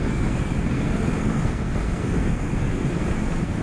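Wind rushing over the microphone with the steady drone of a Kawasaki Versys 650's parallel-twin engine and road noise, cruising at highway speed around 109 km/h.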